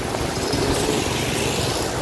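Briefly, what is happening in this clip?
A vehicle engine running steadily with a continuous low rumble.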